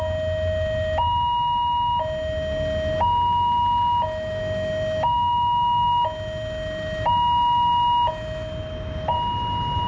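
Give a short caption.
Railway level-crossing warning alarm sounding with the barrier down, signalling an approaching train.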